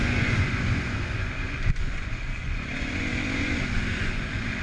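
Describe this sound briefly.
Honda CRF450 motocross bike's single-cylinder four-stroke engine, heard from a camera mounted on the bike, revving up and dropping back again and again as it is ridden around a dirt track. It makes several hard pulls that rise in pitch.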